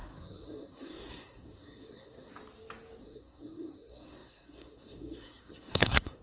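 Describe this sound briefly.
Pigeons cooing over and over, with faint high chirps of small birds.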